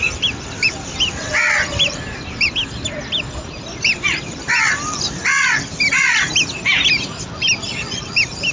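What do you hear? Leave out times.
Birds calling: many short chirps and harsher calls, repeated irregularly, some in quick runs of several notes.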